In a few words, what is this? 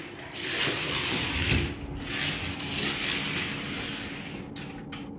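RC car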